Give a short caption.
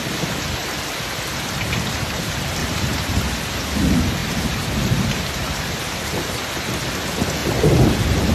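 Steady rain with deep thunder rumbling in and out.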